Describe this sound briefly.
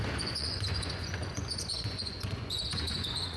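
Basketball game on a hardwood court: the ball bouncing in irregular dribbles and passes, with short sharp knocks and voices calling out, echoing in a large hall.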